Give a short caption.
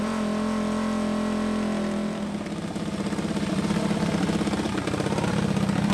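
Cast-block drag-racing minibike's single-cylinder engine running fast and steady just after being started.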